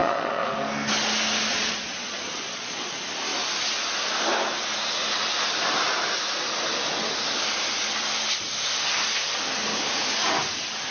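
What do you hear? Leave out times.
A pressure washer's jet spraying water onto a muddy Citroën Saxo race car: a loud, steady hiss that swells and fades a little as the spray sweeps over the bodywork.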